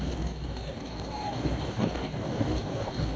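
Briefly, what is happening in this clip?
Wind rushing over a bicycle-mounted action camera's microphone at racing speed, mixed with tyre and road noise from a bunch of road bikes riding close together.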